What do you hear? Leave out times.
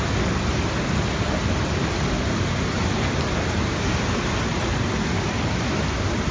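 The flooded Tanaro river rushing steadily, fast muddy floodwater pouring over its banks and through the street in a constant, unbroken noise.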